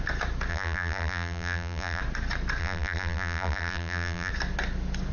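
Tarot cards being shuffled by hand: a quick, irregular run of light card clicks and flicks that stops near the end.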